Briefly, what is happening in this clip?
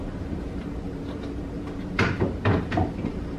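Knocks and clunks at an open refrigerator as a lidded pitcher is set onto a fridge shelf and shifted into place.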